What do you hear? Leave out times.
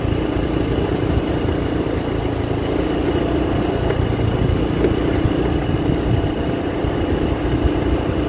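Daelim motor scooter's engine running steadily at cruising speed, with a low rumble of wind and road noise.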